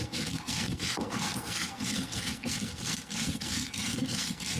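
Stone roller rolled back and forth on a flat stone grinding slab, grinding a spice masala: a rhythmic stone-on-stone scraping grind, about three strokes a second.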